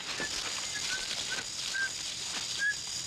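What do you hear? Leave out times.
A string of short whistled notes at about the same pitch.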